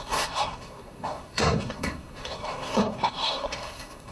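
Steel repair panel being handled and offered up against a classic Mini's boot floor: sheet metal rubbing and scraping, with one sharp knock about one and a half seconds in and a lighter knock near three seconds.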